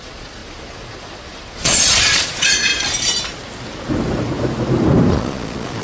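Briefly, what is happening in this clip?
Thunderstorm: a steady hiss of rain.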